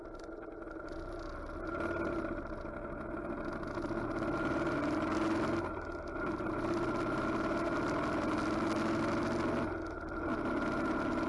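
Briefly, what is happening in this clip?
Motorcycle engine running under way, heard through the bike-mounted action camera's microphone.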